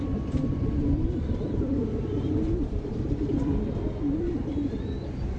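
Racing pigeons cooing repeatedly in their loft, a run of low rising-and-falling coos one after another, over a steady low background rumble.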